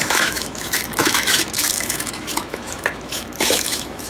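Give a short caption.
Clear plastic bag crinkling and cardboard box rustling as a bagged power cable is handled and lifted out, in short scattered rustles with quieter gaps.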